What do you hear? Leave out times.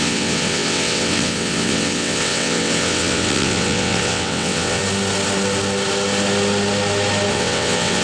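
Self-propelled hay mower's 500 hp John Deere diesel engine running at a steady speed while its three Case IH RD163 disc mowers spin and cut, a steady engine hum under a loud hiss.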